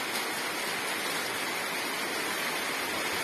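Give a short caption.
Steady rushing hiss.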